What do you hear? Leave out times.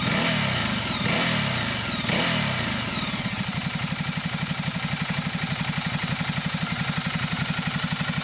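Ducati Multistrada 1200's twin-cylinder engine idling, blipped in short revs a few times.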